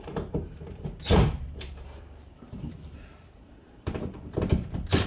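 Cordless drill driving screws into the wall, with knocks and clatter from the metal wall-hanging frame against the wall. A loud knock comes about one and a half seconds in, and a quick run of clattering follows near the end.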